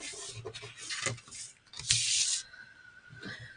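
Paper and card rustling and sliding against a wooden tabletop as they are handled, in three short bursts, the loudest about two seconds in.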